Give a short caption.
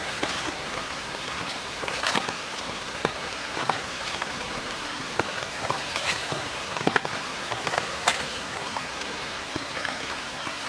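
Rain falling on shallow water and mud: a steady, even patter with many sharp individual drop hits.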